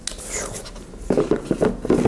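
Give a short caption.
Cardboard box and paper packaging being handled.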